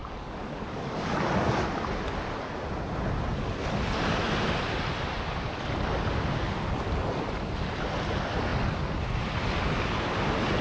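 Small waves breaking and washing up the sand, surging in and out several times, with wind buffeting the microphone.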